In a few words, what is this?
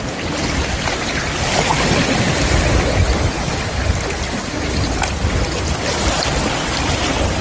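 sea water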